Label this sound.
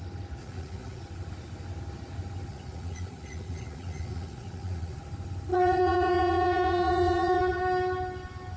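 diesel locomotive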